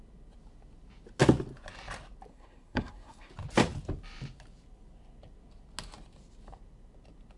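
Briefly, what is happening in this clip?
Trading cards and their packaging handled on a table: scattered sharp knocks and taps.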